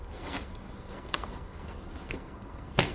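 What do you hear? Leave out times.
Handling sounds of a bare LCD monitor panel and its cables on packing foam: light rustling and scattered small clicks.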